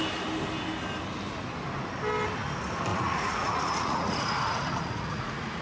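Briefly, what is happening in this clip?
Road traffic going past.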